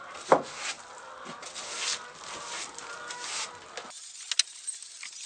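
Stiff push broom sweeping and scraping over wooden planks and dirt ground in repeated strokes, with a sharp knock about half a second in.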